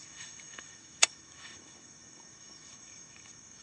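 Crickets chirring, a steady high-pitched buzz over a quiet outdoor hiss, with one sharp click about a second in and a couple of fainter clicks before it.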